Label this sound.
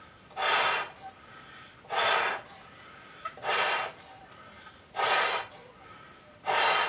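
breathing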